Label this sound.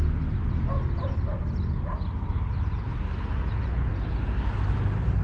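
dog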